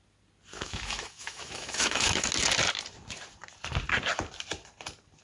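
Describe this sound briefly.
Sheets of printed die-cut paper rustling and sliding as they are handled and turned over.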